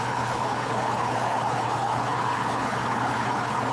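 Steady background hiss with a low, even hum underneath.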